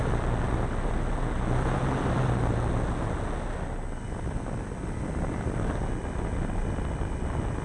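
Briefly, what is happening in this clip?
A large RC model airplane's engine running in flight, recorded from on board and heard under heavy wind rush over the microphone.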